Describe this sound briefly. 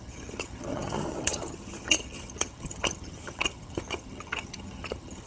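A person chewing a mouthful of burger close to the microphone: soft wet mouth sounds with short clicks and smacks at irregular intervals.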